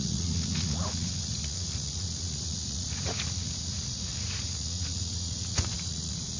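Footsteps on dry leaf litter and scattered clicks from the stick-and-twine boat frame as it is lifted and tilted by hand, over a steady high insect drone; one sharp click about five and a half seconds in.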